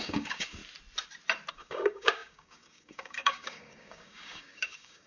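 Steel pry tool clinking and scraping against the front crankshaft seal as it is levered out of its bore, a run of short irregular metal clicks and scrapes.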